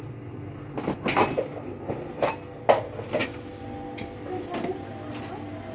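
A handful of separate light knocks and clunks as a greased and floured round metal cake tin is handled and tilted on a kitchen counter.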